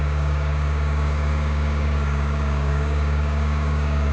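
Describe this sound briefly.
Caterpillar 931B crawler track loader's diesel engine running steadily while the machine pushes dirt, its note shifting slightly with the load.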